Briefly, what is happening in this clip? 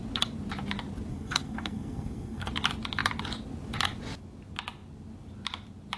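Mechanical keyboard keys clacking in quick runs as strings of digits are typed on the number row and the number pad.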